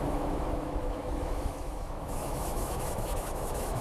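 A towel rubbed back and forth over a boat's fiberglass gel coat close to the microphone, the scratchy strokes starting about halfway through, over a steady low rumble.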